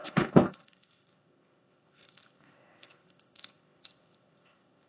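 1970s Matchbox diecast metal toy cars clinking against one another as a hand rummages through a cardboard flat of them: a quick cluster of clicks in the first second, then a few scattered single clicks.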